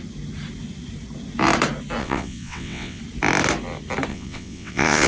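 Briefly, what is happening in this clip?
Footsteps in sneakers across a carpeted floor, each step a soft scuff or creak.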